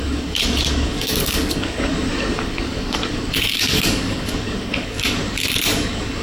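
A young macaque crunching and chewing puffed snacks: faint, crisp crunches in a few short clusters.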